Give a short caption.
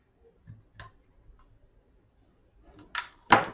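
A spring-loaded desoldering pump and small hand tools clicking and knocking on a workbench. The sharp clicks come at irregular intervals.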